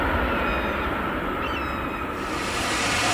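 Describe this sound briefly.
Airbus A330-200's Rolls-Royce Trent 700 jet engines running at low power as the airliner rolls along the runway after landing: a steady whine over a low rumble, with a few faint bird chirps.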